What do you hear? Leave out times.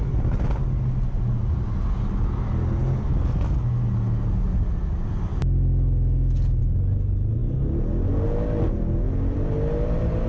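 Audi RS6's twin-turbo V8, heard from inside the cabin.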